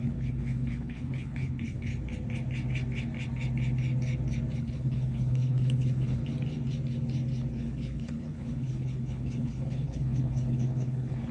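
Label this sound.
drawing on paper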